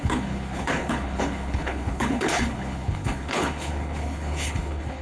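Hands handling the parts of an opened AV receiver on a workbench: about half a dozen sharp clicks and knocks of boards and chassis parts being moved. The loudest knocks come right at the start and about three seconds in.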